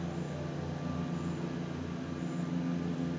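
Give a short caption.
A machine running off-screen with a steady, even low drone.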